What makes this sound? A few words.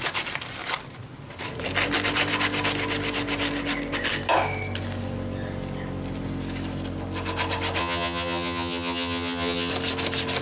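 metal file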